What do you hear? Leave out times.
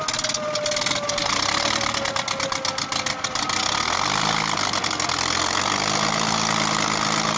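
Spitfire Mk XVI's Packard-built Rolls-Royce Merlin V12 starting up.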